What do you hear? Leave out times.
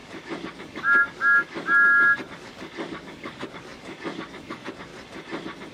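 Battery-powered Thomas & Friends Trackmaster toy engines whirring along plastic track, with wheels clicking in a regular beat over the track joints.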